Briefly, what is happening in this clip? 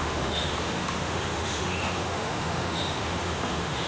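Lineated woodpecker pecking at dead wood: a few sharp, irregular taps over a steady hiss of forest ambience, with short high bird chirps scattered throughout.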